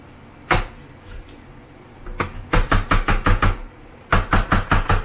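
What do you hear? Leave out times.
Plastic film developing tank knocked repeatedly against a plastic tray during development: a single knock.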